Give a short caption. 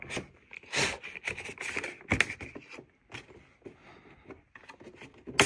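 Pry card scraping along the seam between an LG UltraFine 5K monitor's back cover and its housing, with irregular small clicks and snaps as the cover separates.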